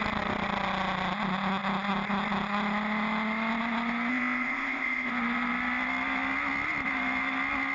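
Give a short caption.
Radical SR4 race car's engine under hard driving, its pitch climbing on the straights and falling as it slows for corners.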